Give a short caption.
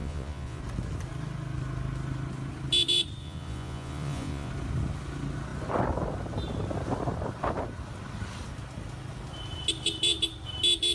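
TVS Apache RTR motorcycle engine running steadily while riding.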